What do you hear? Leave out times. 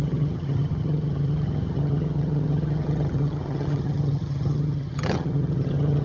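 Motorcycle engine running as the bike rides along.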